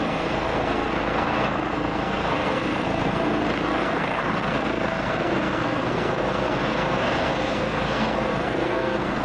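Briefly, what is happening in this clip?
Eurocopter EC135 twin-turbine helicopter hovering low and setting down. Its main rotor and Fenestron tail rotor run steadily and loud, with steady high tones over the rotor noise.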